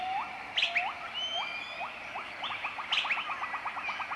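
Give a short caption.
Several birds calling and singing together.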